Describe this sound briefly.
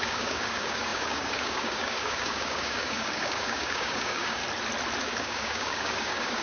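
Shallow rocky stream running over stones and through small riffles: a steady rush of water.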